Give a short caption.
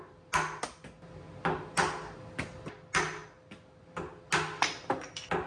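A mallet knocking wooden clamping blocks off a panel, where they were tacked on with CA glue as temporary clamping blocks.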